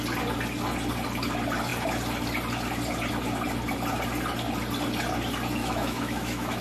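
Aquarium water trickling and bubbling steadily from the tank's filtration, with a low steady hum underneath.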